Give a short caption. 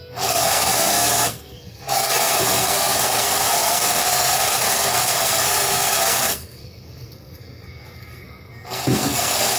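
The small electric propulsion motors of a radio-controlled 1/144 scale destroyer model whining steadily as they drive the propellers. They are switched on and off by the throttle.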